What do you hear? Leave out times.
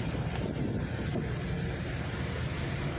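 A boat's engine running steadily, a constant low drone, with wind on the microphone.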